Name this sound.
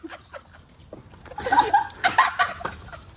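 laughter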